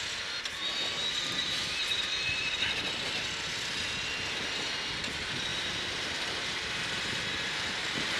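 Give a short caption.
Cross-country rally car driven at speed on a gravel road, heard from inside the cabin: a steady rush of engine, tyre and gravel noise with a faint high whine, as the car shifts up through the gears.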